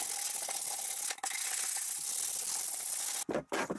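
80-grit sandpaper disc rubbed by hand along a plywood edge, smoothing the rough saw cut: a steady dry scratching hiss with a brief break just over a second in, then a few short quick strokes near the end.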